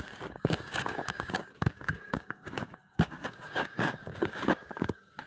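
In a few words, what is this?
handling noise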